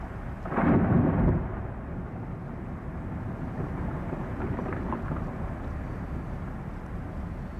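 Ice calving from the Meares Glacier's tidewater face: a loud, rumbling boom about half a second in, lasting about a second, over a steady low background rumble.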